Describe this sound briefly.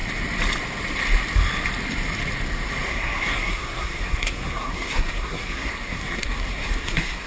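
Water lapping and sloshing against the hull of a small trimaran, with wind rumble on the microphone and scattered light knocks from the boat.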